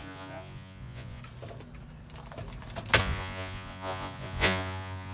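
Two sharp clacks about a second and a half apart, as hot-stick-mounted meter probes are set against the elbow connectors in a pad-mounted cabinet, over a steady low electrical hum.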